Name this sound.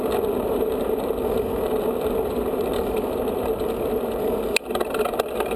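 wind noise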